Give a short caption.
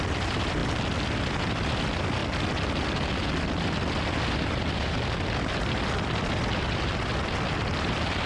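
BMW E46 race car's engine pulling hard on track, heard inside the cabin.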